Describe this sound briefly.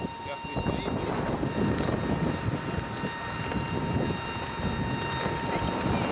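Wind buffeting the camcorder microphone on an open carrier flight deck, a continuous low rumble, with people talking in the background.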